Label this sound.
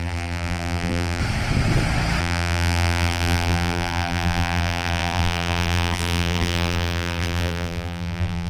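4x4 engine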